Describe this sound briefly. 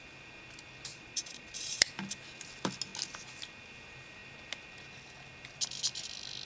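Sharp clicks and taps from a small home-made servo-and-switch rig being handled.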